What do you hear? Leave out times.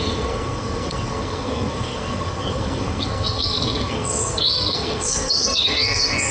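Woodland songbirds singing in four bouts of quick, varied warbling phrases and trills, with short pauses between bouts. A faint steady tone runs underneath.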